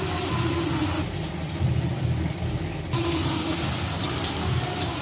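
Batter-coated Nendran banana slices sizzling and crackling in hot oil in a deep pan. The sizzle grows louder about three seconds in as another battered slice goes into the oil.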